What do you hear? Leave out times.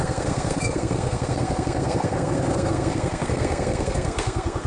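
Yamaha motorcycle engine running at low speed, a loud, even train of firing pulses.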